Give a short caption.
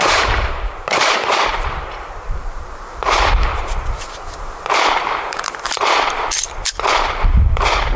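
Steyr M9-A2 pistol fired again and again.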